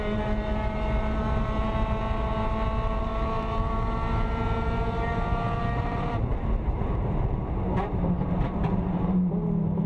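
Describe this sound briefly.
Mazda Miata race car's four-cylinder engine at full throttle, heard from inside the stripped cabin, its note climbing slowly.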